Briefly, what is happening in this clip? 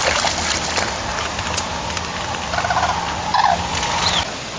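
A small flock of cranes calling in flight: a few short, rolling bugling calls.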